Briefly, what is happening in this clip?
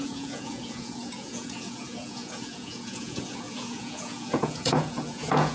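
Kitchen handling sounds at a stainless steel mixing bowl.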